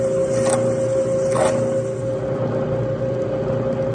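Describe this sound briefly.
Bridgeport milling machine spindle running with a steady whine while drilling and counterboring a metal jaw plate.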